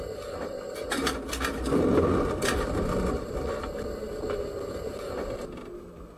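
Tram cab noise: the steady rumble of a tram running on its rails, with a few sharp clicks and knocks, louder for a moment about two seconds in.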